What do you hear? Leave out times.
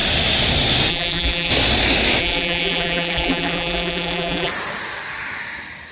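New Flyer XDE40 diesel-electric hybrid city bus passing close by and pulling away, its drivetrain and tyres on the wet road giving a steady hiss.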